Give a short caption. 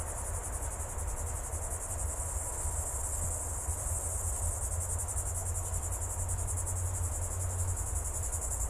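Steady, high-pitched chirring of an insect chorus in scrub habitat, over a continuous low rumble.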